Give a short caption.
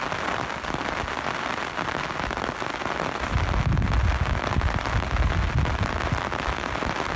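Steady rain falling, an even hiss of drops with many small ticks of individual drops.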